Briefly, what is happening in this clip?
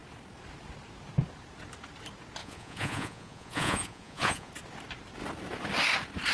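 Curtains being drawn by hand along their rail.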